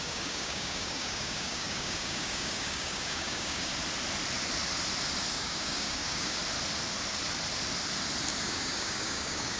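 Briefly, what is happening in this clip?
A beck (small stream) in flood, its water rushing steadily.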